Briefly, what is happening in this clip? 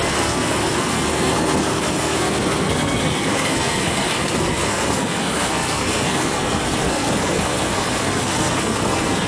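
Racing kart engine running hard on track, its pitch sliding down and back up several times as it slows for corners and accelerates out, over a steady noise of wind and track.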